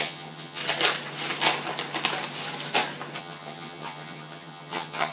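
Paper flour bag crinkling and rustling in irregular sharp snaps as it is opened and handled, over a steady low hum.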